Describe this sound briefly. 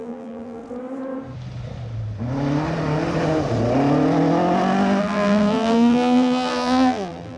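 Rally car engines at full throttle, each rising in pitch through the gears with sudden lifts off the throttle in between.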